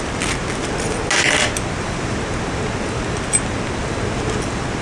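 A brief metallic clatter about a second in as large metal filigree earrings come out of a small organza jewelry pouch; otherwise only faint handling.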